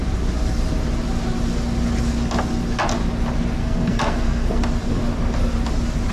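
Steady low drone of a large car ferry's engines and machinery heard inside the ship, with a constant hum. Several short clinks sound about two and a half to four and a half seconds in.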